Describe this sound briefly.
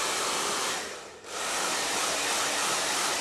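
Handheld hair dryer blowing a steady rush of air, drying hair-system glue on a scalp.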